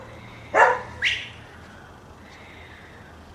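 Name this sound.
dog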